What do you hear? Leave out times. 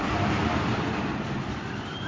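Loch Ness Monster, an Arrow Dynamics steel roller coaster, with its train running along the track through the loops.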